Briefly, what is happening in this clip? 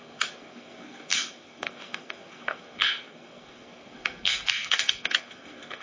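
Metal pry tool working the plastic housing of a seat heater switch apart: sharp plastic clicks and snaps as the clips are pried loose.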